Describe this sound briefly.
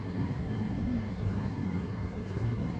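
Siemens Desiro City Class 717 electric multiple unit heard from inside the carriage while accelerating from about 20 to 50 mph. The traction motors whine in several tones that keep rising in pitch over a steady rumble of wheels on rail.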